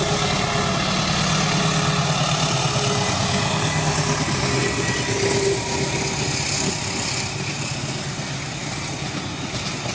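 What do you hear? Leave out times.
A diesel freight locomotive hauls a train of about 20 tank wagons past at low speed, slowed by the heavy load.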